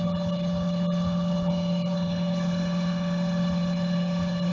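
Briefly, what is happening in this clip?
Electric motor and hydraulic pump, salvaged from an old sausage machine, running with a steady hum as they drive the tube bender's ram through a bend.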